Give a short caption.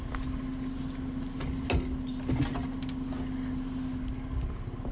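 Pickup truck engine idling steadily.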